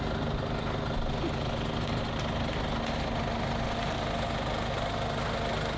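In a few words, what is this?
car engine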